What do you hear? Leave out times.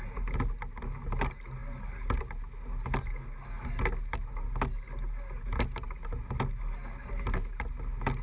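Eight-oared racing shell under way at race pace.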